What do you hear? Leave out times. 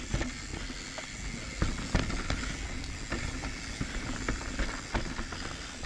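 Full-suspension Commencal mountain bike ridden over a rooty dirt trail. Tyres rumble over the ground, with many irregular sharp clicks and knocks as the bike rattles over roots.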